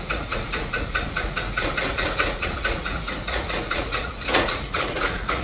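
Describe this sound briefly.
Wire whisk beating fast and steadily against a stainless steel saucepan, whisking beurre manié into simmering stock to thicken it.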